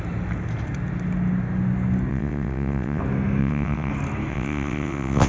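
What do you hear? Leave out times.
Italian electric trains running slowly through the station with a steady low hum.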